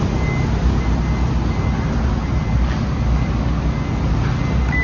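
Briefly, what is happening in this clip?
Toyota Alphard's power tailgate warning buzzer giving a high, repeated beep over a steady low hum.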